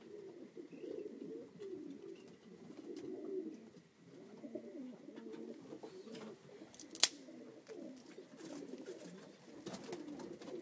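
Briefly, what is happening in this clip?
A loft full of racing pigeons cooing continuously, many low overlapping coos at once.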